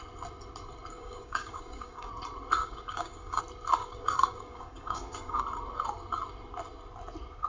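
A person chewing and crunching food close to the microphone, with raw green vegetable stems and fish eaten by hand. Irregular crisp, wet clicks of chewing, thickest about two and a half to four seconds in.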